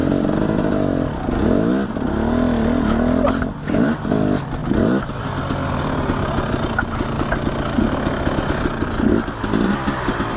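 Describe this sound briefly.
ATV engine revving up and down again and again as it climbs over rocks, with clattering knocks from the machine.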